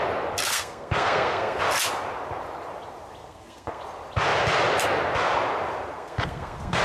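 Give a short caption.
Gunfire.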